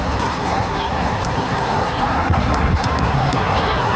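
Pony of the Americas mare's hooves walking on arena sand in soft, uneven thuds, with one sharp knock about two and a half seconds in.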